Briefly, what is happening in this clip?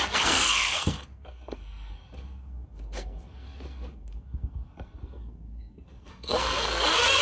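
Cordless impact driver driving screws through a steel angle bracket into plywood.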